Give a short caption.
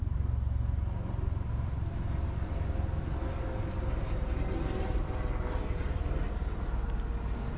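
Helicopter flying over: a steady low rumble.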